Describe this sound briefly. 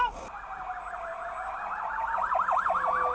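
Emergency vehicle siren wailing.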